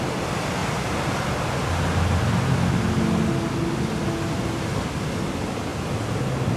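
Large ocean waves breaking and surf rushing up the beach, a loud, steady roar of water.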